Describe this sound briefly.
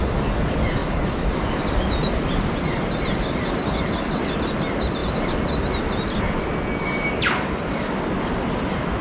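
Dawn birdsong from coastal bush: many short, repeated chirps and calls from several birds.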